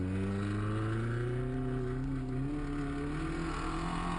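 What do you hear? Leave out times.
Off-road vehicle engines revving hard in two long spells, the pitch climbing and falling as they work up a rocky slope, with an engine idling steadily in between.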